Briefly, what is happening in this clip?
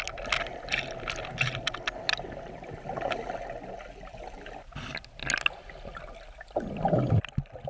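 Lake water gurgling and sloshing around a waterproof action-camera housing held at and below the surface, muffled while the camera is under the water, with scattered clicks throughout.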